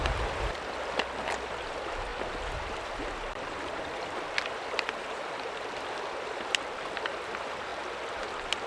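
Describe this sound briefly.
A shallow stream running over a stony bed: a steady rush of water.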